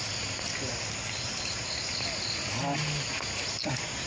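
Insects buzzing and trilling steadily in the forest. About three seconds in there is a short voice-like call, followed by a few sharp clicks.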